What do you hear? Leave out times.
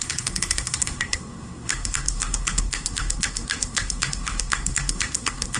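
Mechanical keyboard with clicky Kailh Box Jade switches on an aluminum plate.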